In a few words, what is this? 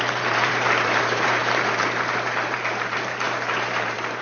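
applause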